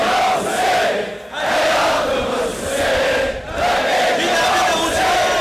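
A large crowd of Shia mourners chanting an Ashura mourning chant in unison, loud and rhythmic, in phrases with short breaks about every two seconds.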